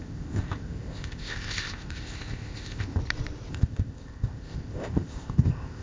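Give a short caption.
Hand work at a drilled hole in a plastic water tank.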